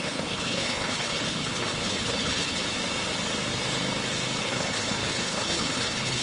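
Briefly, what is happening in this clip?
Trauma helicopter running on the ground with its rotor turning: a steady rush of rotor and turbine noise with a faint high whine.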